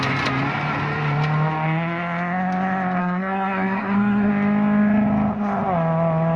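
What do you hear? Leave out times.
Front-wheel-drive rally cars at full throttle on a loose gravel stage, engines revving hard with gear changes and gravel noise from the tyres.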